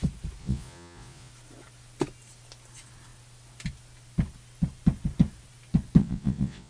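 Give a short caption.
Soft, dull taps of an ink pad dabbed onto a clear rubber stamp on an acrylic block.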